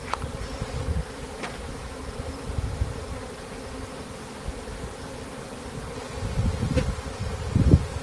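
A honey bee swarm buzzing steadily around an open hive box, a continuous hum of many bees. A few light clicks, and low bumps near the end.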